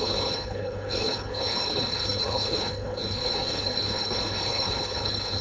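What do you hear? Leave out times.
Myford lathe running with a steady hum.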